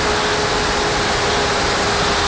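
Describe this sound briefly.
Electric ducted fan of an RC Scorpion jet, heard from a camera on its nose in flight.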